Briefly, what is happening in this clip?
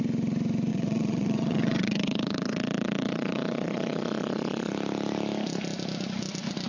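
An engine running loud and revving up.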